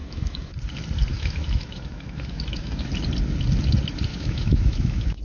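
Eggplant slices frying in oil, with light, scattered crackling and sizzling, over a low, uneven rumble of wind on the microphone. The sound drops sharply near the end.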